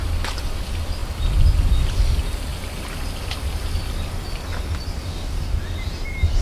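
Outdoor ambience: an uneven low wind rumble on the microphone, with a few small sharp clicks and faint short high chirps.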